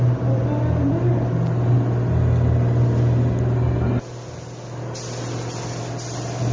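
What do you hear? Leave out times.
Gravity-feed paint spray gun hissing with compressed air as it lays on metallic blue base coat.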